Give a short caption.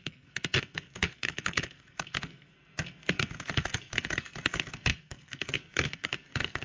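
Aerial fireworks at close range: a few separate sharp bangs.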